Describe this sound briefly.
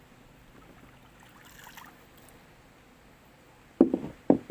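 A few short hollow knocks on a small boat.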